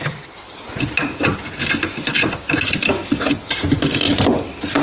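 A small 3D-printed plastic fastener being pressed into a plastic trim cover by hand: irregular light clicks and taps with plastic rubbing and scraping.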